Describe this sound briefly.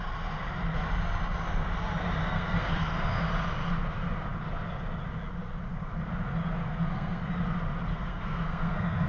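Wind rushing over the microphone of a camera carried by a paraglider in flight.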